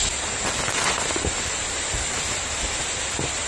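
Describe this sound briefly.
Steady forest ambience: an even hiss with a constant high-pitched drone.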